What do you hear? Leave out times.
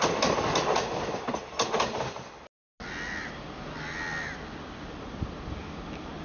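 Passenger train coaches passing close by at speed: a steady rolling noise with a rapid clickety-clack of wheels over rail joints.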